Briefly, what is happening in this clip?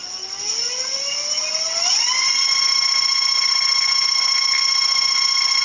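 Crystalyte electric hub motor spinning freely on a test stand with no load.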